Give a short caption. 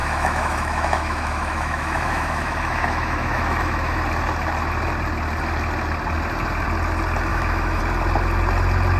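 2004 Freightliner bucket truck's Mercedes-Benz diesel engine idling steadily.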